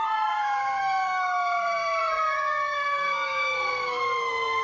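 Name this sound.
siren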